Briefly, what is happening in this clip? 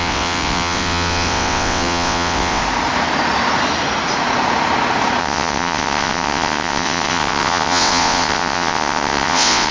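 Fire engine's diesel engine running amid street traffic.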